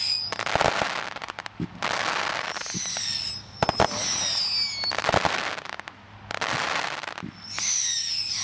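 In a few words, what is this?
firework cake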